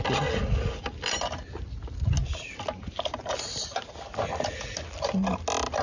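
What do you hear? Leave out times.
Irregular clicks, taps and scrapes of metal parts being handled while feeling for a mounting hole to fix a tractor battery in place.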